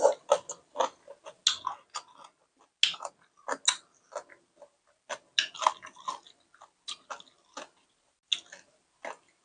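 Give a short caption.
Wet chewing and lip-smacking of a spicy papaya salad with raw salmon, eaten by hand, made of many short clicks and crackles.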